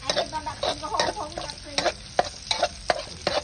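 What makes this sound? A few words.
wok stirring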